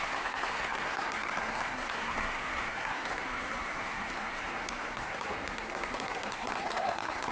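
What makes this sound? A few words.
applause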